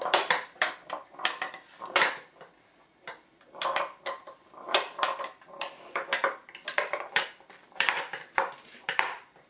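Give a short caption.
Metal ball rolling and clattering against the wooden walls of a tilted wooden maze, in irregular runs of rapid clicks and knocks with short pauses between them.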